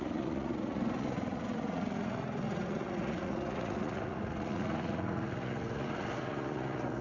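AgustaWestland AW159 Wildcat helicopter in flight as it banks, the fast chop of its main rotor blades over the whine of its twin turboshaft engines, steady in level, with the engine tones slowly bending in pitch.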